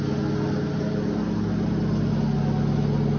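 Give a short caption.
Riding lawn mower engine running steadily and loudly.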